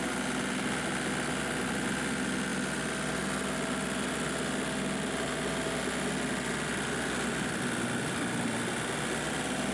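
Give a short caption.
Small Kubota tractor's diesel engine running steadily while it pulls a rotary tiller through flooded paddy mud.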